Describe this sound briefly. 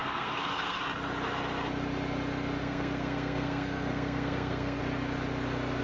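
An engine running steadily.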